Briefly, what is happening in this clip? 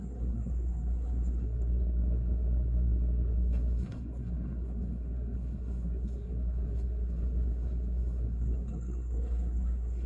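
Cabin running sound of an N700-series Shinkansen braking to a stop at a platform: a steady low rumble.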